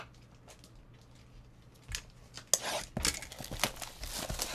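A trading-card pack wrapper being torn open and crinkled. There are faint handling clicks at first, then from about three seconds in, quick loud bursts of tearing and crinkling.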